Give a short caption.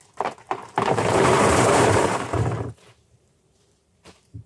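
Gravel poured out of a tall plastic bin onto a tarp.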